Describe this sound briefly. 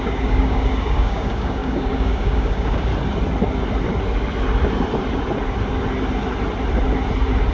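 Steady low mechanical rumble with a faint hum, from a ship's deck crane running with its hook hanging.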